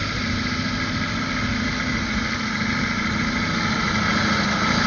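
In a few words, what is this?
SUV engine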